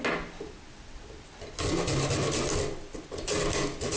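Fresh ginger being grated on a flat metal hand grater: a quick run of back-and-forth grating strokes about two seconds in, then a second run near the end.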